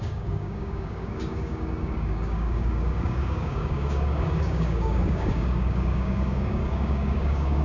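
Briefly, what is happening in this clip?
A Dennis Trident double-decker bus's diesel engine and drivetrain, heard from inside the passenger saloon. The engine eases off.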